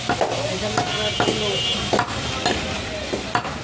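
A butcher's cleaver chopping through goat meat and bone onto a wooden log chopping block: about eight sharp chops, unevenly spaced.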